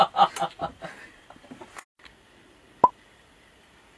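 A man's loud, theatrical 'ha-ha-ha' maniacal laugh in rapid even beats, trailing off within the first second or so. About three seconds in comes one short, sharp blip.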